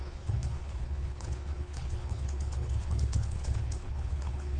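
Typing on a computer keyboard: a quick, irregular run of keystroke clicks over a low steady hum.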